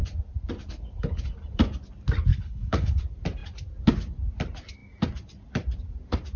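Goalkeeper gloves handling a football as it is passed through and around the legs: a run of irregular soft knocks and rustles, about two a second, over a low rumble.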